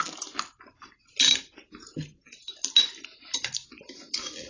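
Glass tableware clinking: a utensil against a glass bowl and fingers picking red-skinned peanuts from a small glass dish. Scattered short clinks and clatters with quiet gaps between them. The loudest comes about a second in and a sharp one about two and a half seconds in.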